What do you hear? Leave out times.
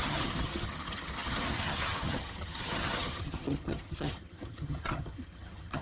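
Dry grain poured and scooped into a cloth sack, a rushing hiss in swells.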